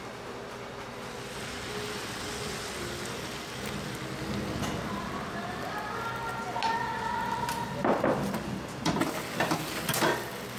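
Steady sizzling hiss of food cooking on a hot surface, with several sharp clinks and knocks of kitchen utensils in the second half.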